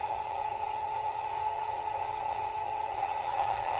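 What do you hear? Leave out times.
Mini lathe running with a steady motor whine while the tool turns an aluminium bar.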